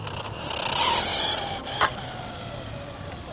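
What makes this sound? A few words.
RC car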